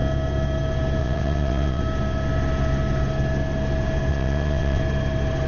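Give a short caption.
Cabin noise of an AS350 A-Star helicopter in flight: its single turbine engine and rotor make a steady, heavy drone with a thin, high turbine whine over it.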